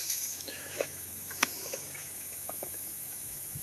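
A few sharp clicks and knocks, the loudest right at the start and another sharp one about one and a half seconds in, over a steady high hiss of outdoor background.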